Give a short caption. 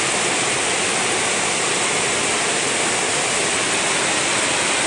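Steady rush of river rapids, an even unbroken noise.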